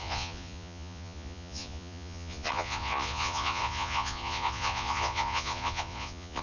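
A plastic stick stirring thick, sticky clear-glue slime in a plastic cup: soft wet squelches and small clicks, busiest from about two and a half seconds in, as the borax activator sets the glue.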